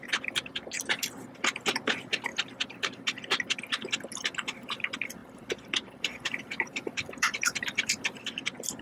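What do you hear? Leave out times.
Close-miked chewing while eating green grapes: a dense run of quick, sharp mouth clicks.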